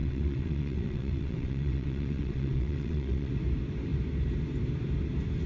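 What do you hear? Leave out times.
Steady low rumble of an Airbus A321 airliner in flight, heard from inside the passenger cabin during its descent.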